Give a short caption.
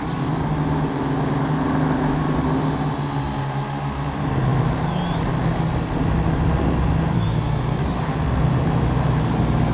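Quadcopter's electric motors and propellers buzzing right next to its onboard camera, the pitch drifting up and down with the throttle.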